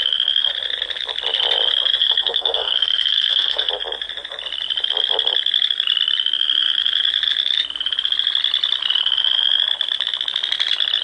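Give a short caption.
Frog calling.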